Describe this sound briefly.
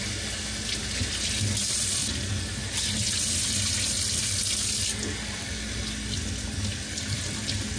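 Kitchen faucet running a steady stream into a stainless steel sink while shampoo is washed through hair under it. The rush of water drops and rises in level several times.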